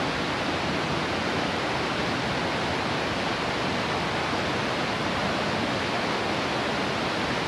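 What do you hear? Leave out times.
Waterfall and rocky mountain stream rushing over boulders: a steady, unbroken rush of water.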